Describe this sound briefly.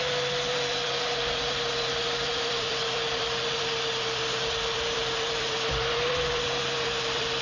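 Angle grinder with a sanding disc running with a steady whine as it sands the boat's fiberglass floor.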